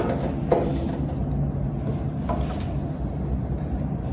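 Light clicks and knocks of hands handling the metal casing and drawer of a small coffee sample roaster: two sharper clicks in the first second, then two fainter ones midway, over a steady low hum.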